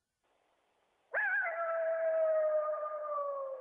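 A single long coyote howl starting about a second in: it wavers at first, then holds and slowly falls in pitch before fading.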